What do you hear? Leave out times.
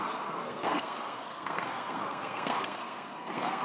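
Racquetball rally.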